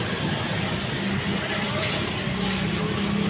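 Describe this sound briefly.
Steady engine rumble of motor vehicles running close by.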